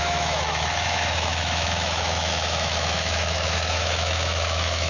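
Preet 6049 tractor's four-cylinder diesel engine running steadily under heavy load, a constant low drone, as it drags a 12×12 disc harrow through ploughed soil.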